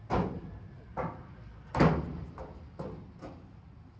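A series of about six sharp bangs or knocks, irregularly spaced, each with a short echo; the loudest comes about two seconds in.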